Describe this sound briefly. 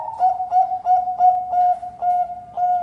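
Bangkok-line zebra dove (perkutut) singing.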